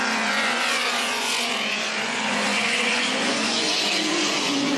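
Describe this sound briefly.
Stock car engines running hard as several cars race past on a dirt track.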